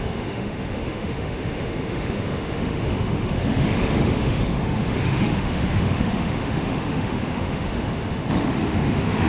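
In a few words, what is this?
ocean waves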